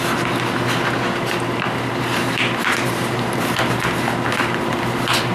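Origami paper being folded and creased by hand: faint rustling with scattered sharp crinkles and ticks, the loudest a pair about two and a half seconds in and another near the end, over a faint steady hum.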